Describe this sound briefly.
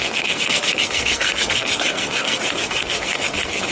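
Hand-drill friction fire.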